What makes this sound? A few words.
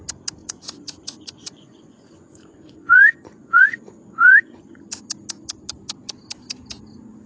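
whistling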